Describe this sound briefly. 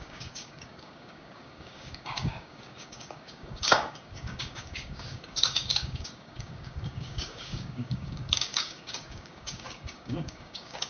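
Cooked crab shells and legs being cracked and pulled apart by hand, a string of sharp cracks and crunches.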